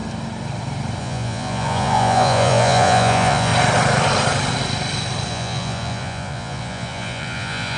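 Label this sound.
vehicle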